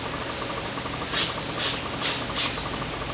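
Hairdressing scissors snipping through a thick bundle of long hair: one snip at the start, then four quick snips about a second in.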